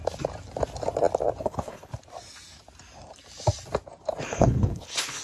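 Irregular footsteps and rustling handling noise from a body-worn camera as its wearer moves quickly, with louder thumps about three and a half and four and a half seconds in.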